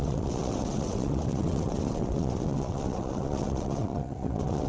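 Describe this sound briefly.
Electric suburban trains running at speed on parallel tracks, heard from alongside the moving train: a loud, steady rumble of wheels on rail mixed with wind buffeting the microphone.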